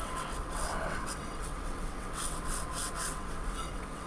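A small paintbrush scratching and dabbing acrylic paint onto sketchbook paper in a series of faint, short strokes, coming quickest a little past halfway.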